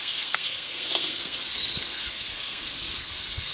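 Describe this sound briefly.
A large flock of small birds passing overhead, many calling at once in a dense, continuous high chatter of short chirps.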